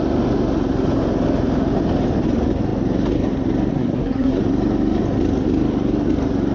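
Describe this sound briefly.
Predator 212 single-cylinder four-stroke engine on a Craftsman GT5000 riding mower, running steadily as the mower drives along a dirt trail.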